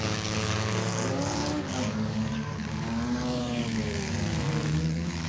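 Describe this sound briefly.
Engines of several small stock sedans racing on a dirt track, running hard with their pitch rising and falling over and over as they accelerate down the straights and lift for the turns.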